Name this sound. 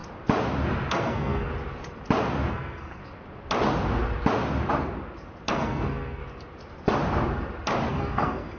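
gunshot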